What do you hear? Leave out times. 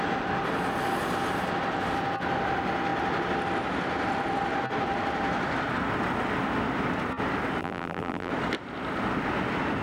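Steady diesel engine and hydraulic noise from excavators working, led by a Komatsu PC200 long-reach excavator.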